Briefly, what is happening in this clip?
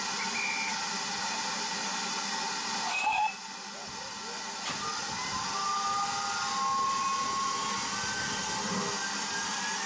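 GWR small prairie tank engine 5542 blowing steam.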